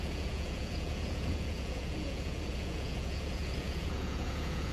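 Steady low rumble of an idling vehicle engine, with street noise.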